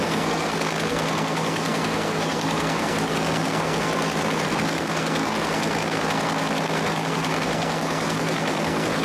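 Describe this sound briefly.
Jet aircraft engines running steadily and loudly: an even rushing noise with a steady low hum under it.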